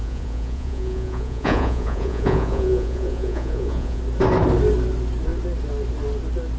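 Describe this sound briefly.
Scattered knocks and clunks of tools and objects being handled in a workshop, over a steady low electrical hum.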